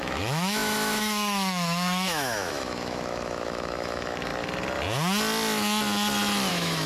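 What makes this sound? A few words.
chainsaw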